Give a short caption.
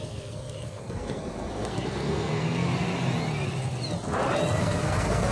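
Claas Lexion 770 combine harvester running steadily while cutting wheat, a distant low drone that slowly grows louder.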